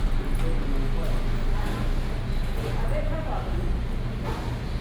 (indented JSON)
{
  "title": "恆春公有市場, Hengchun Township - Public retail market",
  "date": "2018-04-02 16:10:00",
  "description": "In the Public retail market, traffic sound",
  "latitude": "22.00",
  "longitude": "120.75",
  "altitude": "23",
  "timezone": "Asia/Taipei"
}